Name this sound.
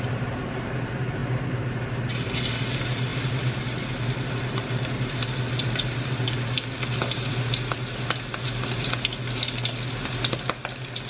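deep frying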